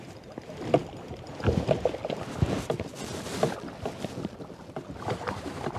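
Irregular water splashes as a hooked kahawai splashes at the surface and a landing net is dipped and swept through the water beside a small boat.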